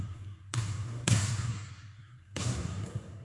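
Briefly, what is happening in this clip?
A basketball bouncing and being dribbled on a hardwood gym floor: about seven loud bounces at uneven intervals, each echoing in the large, empty gym.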